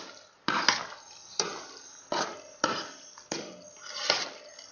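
A spoon stirring penne pasta and thick béchamel sauce in a large stainless-steel pot, scraping through the pasta and against the pot with each stroke. About eight strokes, a little more than one a second.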